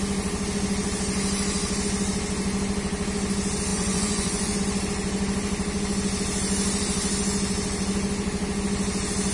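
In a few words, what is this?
motor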